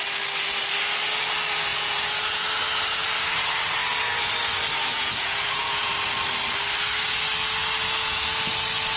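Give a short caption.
Pneumatic ratchet run in short bursts on the bolts of a new water pump on a three-cylinder IH 533 tractor engine, its motor whine dropping in pitch as each bolt pulls tight.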